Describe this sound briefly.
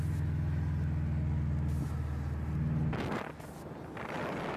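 Car engine running at steady speed, heard from inside the cabin as a low even drone while the car drives along.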